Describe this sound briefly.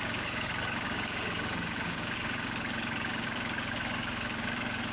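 Branson 2400H compact tractor's diesel engine idling steadily.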